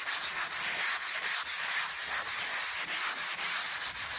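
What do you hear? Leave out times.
Coarse sanding sponge rubbed by hand over dried joint compound on a drywall patch, in quick back-and-forth strokes: the first coat being sanded smooth and its edges feathered.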